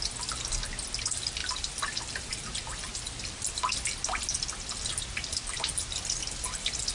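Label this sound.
gasoline drip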